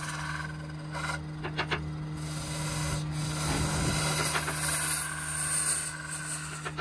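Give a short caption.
A belt-driven wood lathe humming steadily while a hand-held chisel scrapes and cuts a spinning wooden disc, the scraping swelling and fading as the tool is pressed in and eased off.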